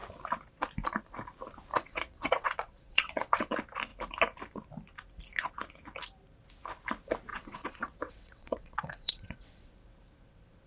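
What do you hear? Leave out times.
Close-miked eating of raw beef offal: bites and chewing in several runs.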